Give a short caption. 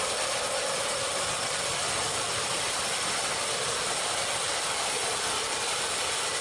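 Horizontal band sawmill running, its band blade cutting through a large log: a steady dense rushing noise over the hum of the mill's motor.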